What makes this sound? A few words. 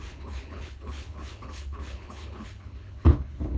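toilet cleaning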